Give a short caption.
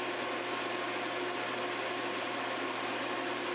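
TIG welding arc burning steadily on a rifle's steel tang, a continuous hiss with a steady electrical hum under it.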